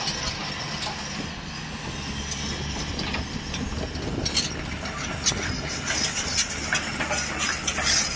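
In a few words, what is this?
hydraulic breaker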